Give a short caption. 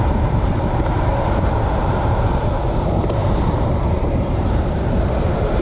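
Steady wind rush buffeting the microphone, with wheels rolling on asphalt, during a fast downhill ride at about 23 mph.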